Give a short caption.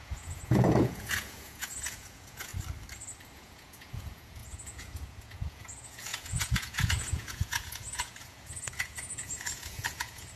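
Sharp metallic clicks and clacks of a mud-fouled HK USP Compact .45 pistol being loaded and having its slide worked by hand.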